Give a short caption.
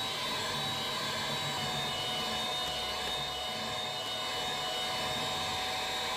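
Electric hand mixer whipping eggs, sugar and SP emulsifier into a thick, fluffy sponge-cake batter, its motor running with a steady high whine.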